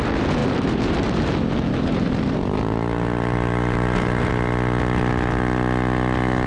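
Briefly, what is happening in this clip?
Yamaha Aerox 155 scooter's single-cylinder engine running loud through an aftermarket header and Corse Italian Performance carbon slip-on exhaust, revved up several times.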